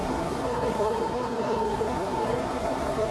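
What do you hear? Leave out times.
Nakamura-Tome TW-20MM twin-spindle CNC turning center running under power, a steady machine hum holding several steady tones over a noisy bed.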